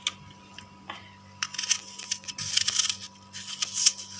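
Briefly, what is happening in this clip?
Serrated knife cutting a raw apple by hand: crisp crunching and scraping strokes that come in irregular bursts, with a few light clicks.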